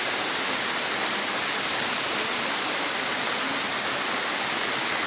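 Small waterfall cascading over rocks into a forest stream: a steady rush of falling water.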